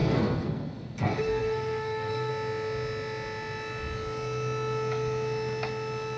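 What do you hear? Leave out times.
Electric hydraulic pump of a tipping trailer running with a steady whine as its ram lifts the tipper bed.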